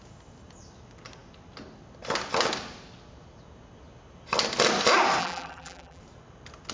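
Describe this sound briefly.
Metal-on-metal hand work on the lower-blade bolts of a hydraulic shear.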